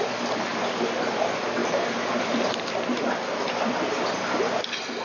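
Steady trickling and bubbling of aquarium water, with a couple of light clicks about two and a half and four and a half seconds in.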